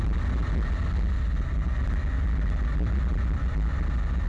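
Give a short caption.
Yamaha Sniper 150 motorcycle's single-cylinder four-stroke engine running at a steady speed, under a loud, heavy rush of wind over the camera microphone.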